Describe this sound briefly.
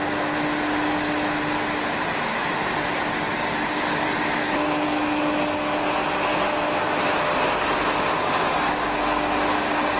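Sawdust dryer plant machinery running.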